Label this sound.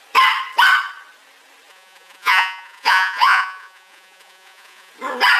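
dog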